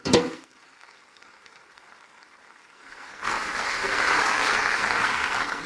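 Audience applause that starts about three seconds in and keeps on steadily, preceded by two brief bumps at the very start.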